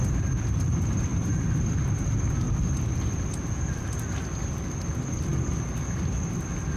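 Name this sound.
thunderstorm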